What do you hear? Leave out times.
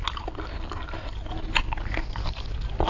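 A person chewing and crunching crisp food, close to a clip-on microphone: a steady run of small crackles.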